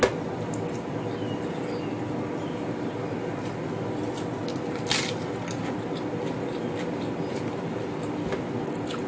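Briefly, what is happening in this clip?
Eating by hand.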